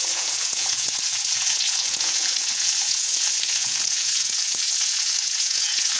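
Corn kernels sizzling in hot oil on a tawa as they are poured onto it: a steady frying hiss with scattered small crackles and ticks.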